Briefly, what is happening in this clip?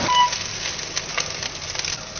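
Fried rice sizzling in a wok while a spatula stirs and scrapes it, with rapid clicking against the pan.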